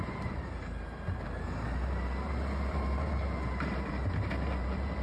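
Idling diesel engine of an Autocar Xpeditor front-loader garbage truck, its low hum getting stronger about one and a half seconds in, with a faint whine over it. A few short knocks of trash cans and bags being tipped into the truck's front-mounted container.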